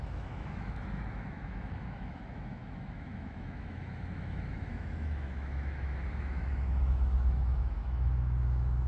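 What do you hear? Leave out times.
A motor vehicle going by.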